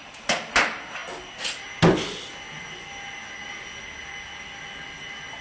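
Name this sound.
dog paws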